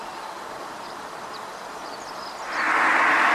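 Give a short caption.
A vehicle passing nearby.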